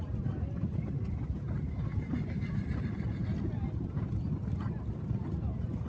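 Horse's hoofbeats, soft and muffled on sand arena footing, with faint voices in the background.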